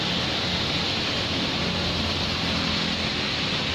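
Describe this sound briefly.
Steady hiss of rain falling, over the low hum of light traffic moving on the wet road.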